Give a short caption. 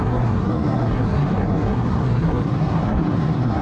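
Fishing boat under way at speed, its engine running with a steady low hum under the rush of water along the hull and wind on the microphone.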